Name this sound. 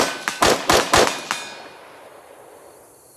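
rifle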